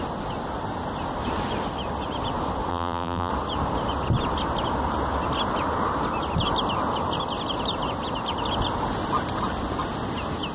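Mallard ducklings peeping: many short, high, downward chirps in quick succession. A single sharp knock about four seconds in.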